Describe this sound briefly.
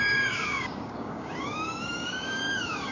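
A siren sounding in two long blasts.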